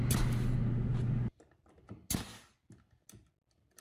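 Cordless finish nailer firing nails through a plywood top into the bracket below: a sharp shot about a third of a second in and a louder one about two seconds in, with a few faint clicks after.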